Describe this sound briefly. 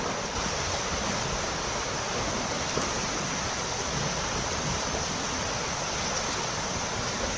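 Steady splashing and churning water from many swimmers doing freestyle laps in an indoor pool, with a few faint knocks.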